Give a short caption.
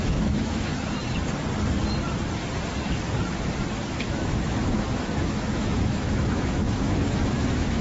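Wind buffeting the microphone as an uneven low rumble, with a few faint, short, high bird calls above it.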